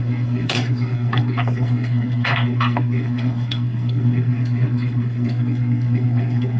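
A steady low hum throughout, with light clicks and rustling of hands handling food, paper and foil at a table while eating; two sharper clicks about a half and two and a half seconds in.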